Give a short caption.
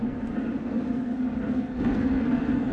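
Electric unicycle riding on asphalt: wind rushing over the microphone, with the steady hum of the hub motor and tyre underneath.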